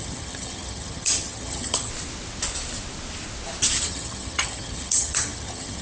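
Spice paste being stir-fried in mustard oil in a stainless steel pan with a metal spatula: a scattered series of sharp clicks and ticks, the loudest just over half a second in. This is the masala being fried down before the vegetables go in.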